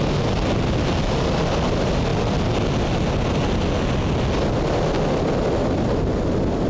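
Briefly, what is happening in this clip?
Loud, steady wind rush on the microphone of a moving motorcycle, with the Honda CBR600's inline-four engine running underneath at an even cruising speed.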